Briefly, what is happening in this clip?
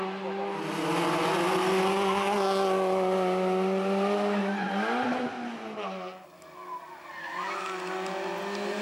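Hill-climb race cars' engines revving hard up the mountain road, pitch climbing through each gear and falling at each shift and lift for the corners.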